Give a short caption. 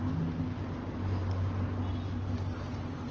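A large vehicle's engine running close by with a steady low hum.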